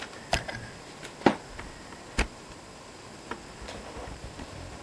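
Handling noise: a few sparse, faint clicks and taps, three sharper ones in the first two and a half seconds and fainter ticks after.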